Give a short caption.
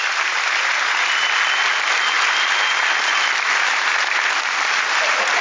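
A concert audience applauding steadily.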